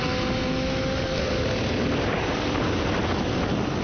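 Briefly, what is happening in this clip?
Motorcycle engine running at a steady cruising speed during a ride, its pitch drifting gently up and down, over a constant rush of noise.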